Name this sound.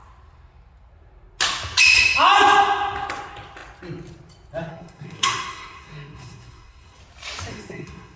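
voices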